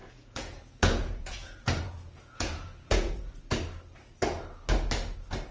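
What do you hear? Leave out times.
A ball repeatedly volleyed against a wall with forearm passes and finger sets.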